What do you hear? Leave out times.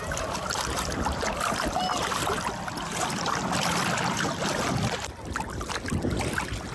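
Seaside ambience: wind buffeting the microphone over a steady wash of sea water, with a few faint distant voices.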